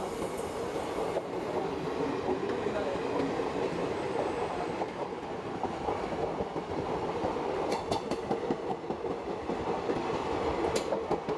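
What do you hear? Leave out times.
Blue sleeper-class passenger coaches of an Indian Railways express rolling past at speed: a steady, loud run of wheel-on-rail noise and coach rattle.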